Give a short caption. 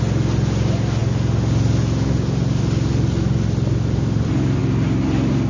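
Jet boat's engine running with a steady drone, under a continuous rushing hiss.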